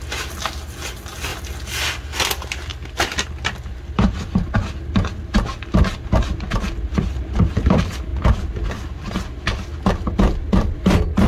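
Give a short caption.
A spatula mashing and stirring soft boiled-pumpkin and flour dough in a plastic bowl, knocking against the bowl in irregular sharp taps.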